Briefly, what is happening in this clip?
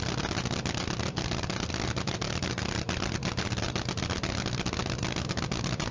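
Top Fuel dragster's nitromethane-burning V8 idling loud and steady, with no revving.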